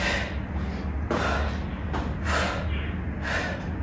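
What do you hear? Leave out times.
A woman breathing hard from exertion during a kettlebell lunge set.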